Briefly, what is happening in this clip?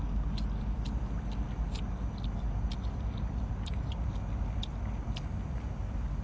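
A person chewing a mouthful of plain boiled squid, which is very chewy: scattered wet mouth clicks and smacks over a steady low rumble.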